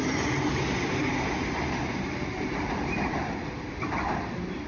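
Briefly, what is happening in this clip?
Sydney Trains H set (OSCAR) double-deck electric train running past the platform.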